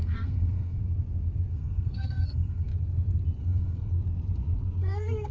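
Inside a moving car: a steady low engine and road rumble fills the cabin, with short bits of voices over it.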